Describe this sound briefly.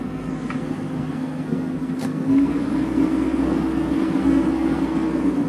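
Cat 312BL excavator's diesel engine running in the cab while the joystick is worked, the engine note stepping up and down in turns.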